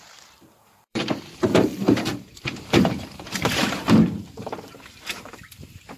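Irregular knocks, thuds and scraping of fishing gear against a small metal boat as a gill net is paid out over the side. They start abruptly about a second in, the heaviest in the middle, then taper to lighter knocks.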